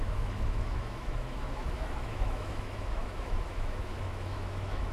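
Wind rumbling on the microphone of a moving bicycle, over a steady noise of tyres rolling on pavement.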